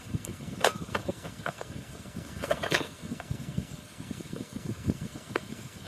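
Close handling noise from a tiny RC car's circuit board being held and turned in the fingers: a low rustling rumble with a few sharp clicks, the loudest about half a second in and around two and a half seconds in.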